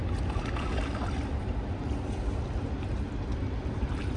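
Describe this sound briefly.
Wind buffeting the microphone: a steady low rumble, with an even hiss above it.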